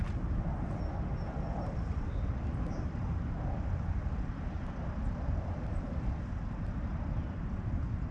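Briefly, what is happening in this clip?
Outdoor lakeside ambience: a steady low rumble throughout.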